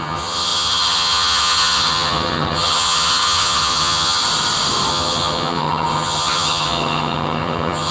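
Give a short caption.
Automatic chain link fence machine at work.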